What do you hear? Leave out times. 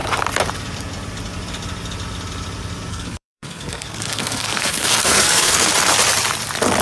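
Car engine idling.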